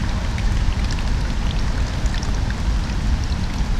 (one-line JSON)
{"date": "2021-08-30 18:14:00", "description": "18:14 Berlin, Alt-Friedrichsfelde, Dreiecksee - train junction, pond ambience", "latitude": "52.51", "longitude": "13.54", "altitude": "45", "timezone": "Europe/Berlin"}